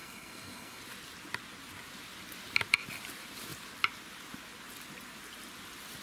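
Knife and fork clinking and scraping on an enamel camp plate while a steak is cut. There are a few sharp clicks, two close together about two and a half seconds in and one near the middle, over a steady faint hiss.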